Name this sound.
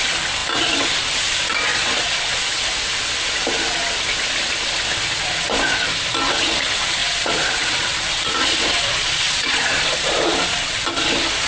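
frying food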